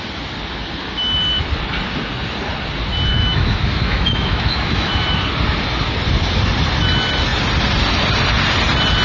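Pedestrian crossing signal giving a short high beep about every two seconds, over the hiss of traffic on a wet road. Vehicle tyre and engine noise grows louder about three seconds in as cars and a van drive through.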